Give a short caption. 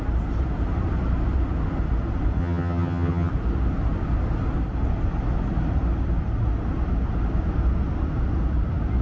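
Inside the cabin of a Bombardier CS300 airliner around landing: a loud, steady low rumble of its Pratt & Whitney PW1500G geared turbofans and airflow.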